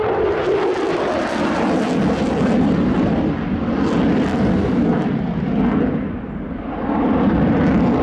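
F-16 fighter jet engine noise, a loud steady rush that dips briefly about six seconds in, then swells again.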